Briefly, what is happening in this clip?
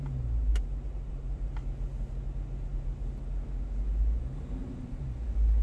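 Low, steady rumble of a car's engine and road noise heard inside the cabin while creeping through slow traffic.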